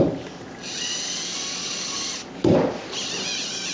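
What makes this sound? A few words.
toy robot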